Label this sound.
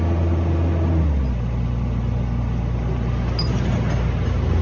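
engine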